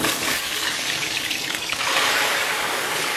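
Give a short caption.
Scallion, ginger, onion and coriander stems dropped into hot soybean oil in a wok, frying with a loud sizzle.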